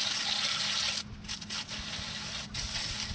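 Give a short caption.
Water spraying from a hose spray nozzle.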